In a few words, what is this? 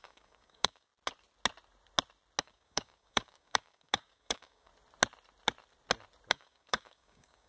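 hatchet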